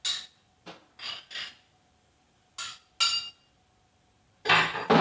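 Short clinks and scrapes of a metal utensil on a container and a frying pan, several brief taps spread out, with a louder double knock near the end.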